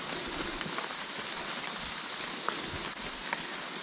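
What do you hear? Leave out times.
Wet forest ambience: a steady high-pitched insect drone.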